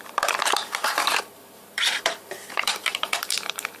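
Clear plastic packaging crackling and clicking as it is handled and opened: a run of sharp clicks and crinkles, a short pause, then a second run.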